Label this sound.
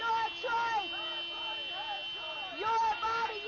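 car horn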